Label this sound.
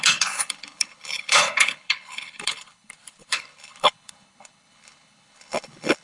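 wrench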